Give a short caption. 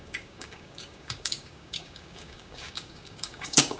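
A person eating snow crab legs close to the microphone: chewing and lip smacking, with irregular sharp clicks.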